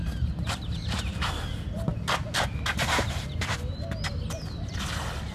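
Tennis shoes on a clay court: quick running footfalls and stops, with gritty scraping slides as the player changes direction in a footwork drill.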